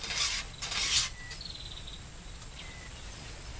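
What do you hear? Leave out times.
Insects and birds calling over a swamp.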